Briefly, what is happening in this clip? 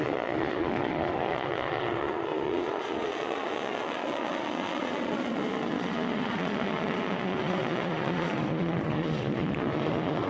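The twin afterburning turbofans of a Lockheed Martin F-22 Raptor make loud, continuous jet noise during a high-g display manoeuvre. The noise carries a slow, wavering sweep in pitch as the jet turns overhead.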